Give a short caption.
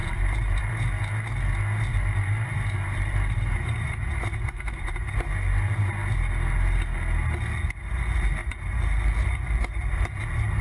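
Polaris RZR Turbo side-by-side's turbocharged engine running hard under throttle, its note swelling and easing as the throttle changes, with a few short dips.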